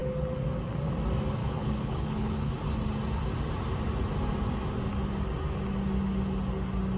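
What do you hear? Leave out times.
Cabin noise of a Boeing 717-200 taxiing: a steady rumble from its two rear-mounted Rolls-Royce BR715 turbofans at low taxi power.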